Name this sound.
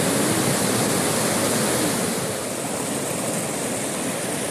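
river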